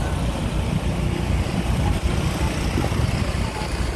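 Wind buffeting the phone's microphone outdoors, an uneven low rumble that swells and dips in gusts.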